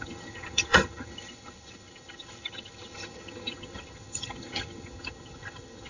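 A person eating pit-baked chicken: a single sharp click about a second in, then faint, irregular chewing.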